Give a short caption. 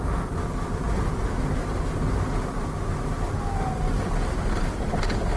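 Car running and tyre rumble heard from inside the cabin.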